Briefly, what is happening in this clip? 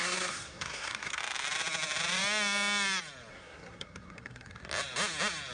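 Modified 85cc two-stroke petrol engine of an HPI Baja RC car, revved in quick throttle blips with several longer, louder runs whose pitch rises and falls.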